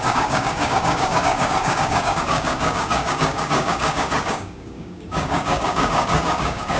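Carrots being grated on a plastic grater: fast, even rasping strokes, broken by a short pause about four and a half seconds in.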